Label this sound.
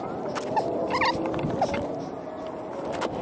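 power tool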